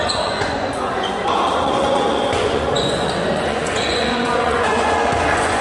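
Table tennis rally: the ball clicks sharply off the paddles and the table in a quick back-and-forth, each hit ringing briefly in the hall.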